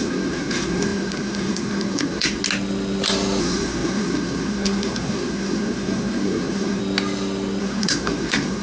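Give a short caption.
Small sharp clicks and taps, irregularly spaced, as the thin metal frame of a Garmin 55LM GPS's LCD screen is pressed and snapped back into place by hand, over a steady low hum.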